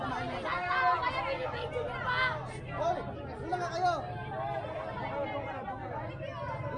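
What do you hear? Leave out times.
Crowd chatter: many people talking and calling out over one another, no single voice clear.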